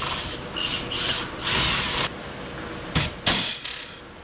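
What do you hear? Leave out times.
Hand-held pneumatic air tool running in a series of short bursts.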